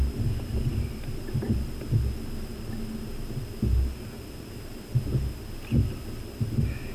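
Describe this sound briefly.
Muffled, irregular low thumps and knocks of small waves slapping a plastic kayak hull, picked up through the hull-mounted camera, with a faint steady high whine underneath.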